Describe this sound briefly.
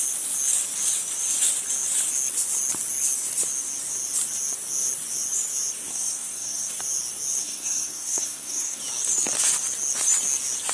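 Insects chirping in a steady high-pitched chorus, a fast pulsing trill over a constant hiss.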